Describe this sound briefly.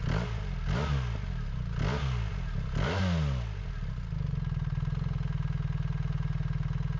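BMW R1300GS boxer-twin engine idling with several quick throttle blips, first through the original BMW silencer.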